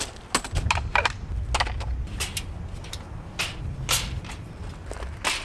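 Footsteps crunching on gravel, with irregular clacks and knocks as folding camp furniture is carried and set out.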